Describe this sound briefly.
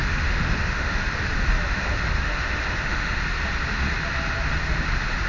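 Steady rumble and rush of a passenger train running at speed, heard from inside the carriage by the window.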